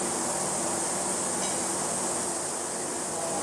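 Steady hum and hiss of a robotic pick-and-place cell running, a Fanuc M-1iA delta robot picking candies off a rotating dial, with a few faint ticks a little under one and a half seconds in.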